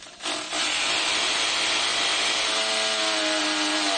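Corded electric drill boring into a wall, starting about half a second in and running steadily at full speed, its motor pitch dipping briefly near the end.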